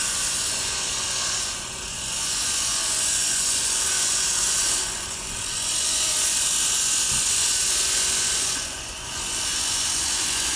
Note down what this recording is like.
Auf der anderen Seite der Straße schneidet ein Arbeiter einen Pflasterstein. On the other side of the road, a worker cutting a paving stone.